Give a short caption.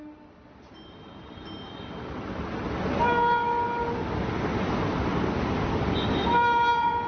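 Electric trains running at speed, a WAP-7 electric locomotive sounding its horn in repeated blasts over the running noise.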